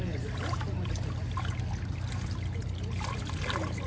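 Swimming-pool water trickling and splashing at the pool edge, over a steady low hum.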